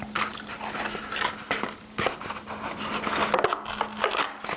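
Instant-noodle cup being handled and its lid picked at and peeled, a run of quick crackles and clicks, busiest about three and a half to four and a half seconds in. A low steady hum runs underneath.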